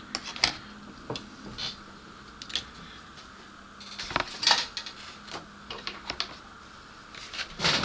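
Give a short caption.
Hard plastic model-kit hull pieces handled and set down on a cutting mat: scattered clicks and taps.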